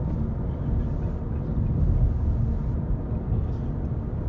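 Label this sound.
airplane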